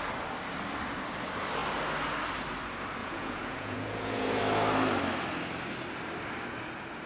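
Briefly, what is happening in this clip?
Road traffic passing on a street, several vehicles going by one after another.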